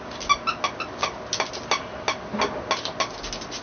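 Dachshund puppy whining in short, high-pitched squeaks, about three a second in an uneven string, eager for the toy held above it.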